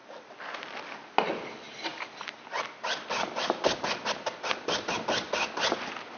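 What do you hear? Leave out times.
A paper towel rubbed briskly in the hand, wiping paint off a paintbrush.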